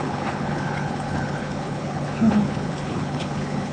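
Steady low electrical hum of room tone, with a brief soft low sound about halfway through.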